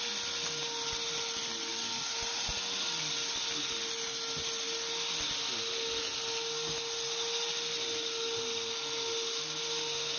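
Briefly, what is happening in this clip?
Bagless upright vacuum cleaner running over carpet with a steady motor whine, crunching up scattered debris with irregular crackle and a few sharp clicks as bits hit the nozzle and canister.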